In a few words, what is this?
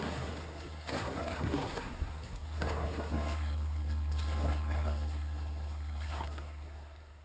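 canoe paddle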